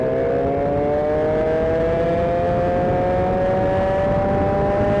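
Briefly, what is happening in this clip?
Onboard sound of a direct-drive two-stroke kart engine at full throttle, its pitch climbing steadily as the kart accelerates down a straight.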